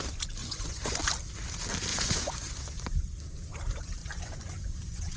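Hands groping through shallow, muddy water while feeling the bottom for freshwater mussels: irregular sloshing, splashing and trickling, over a steady low rumble.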